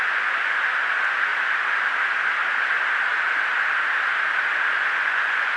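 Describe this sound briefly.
Steady hiss of a Navy fighter jet's cockpit intercom recording, an even band of noise with the aircrew silent.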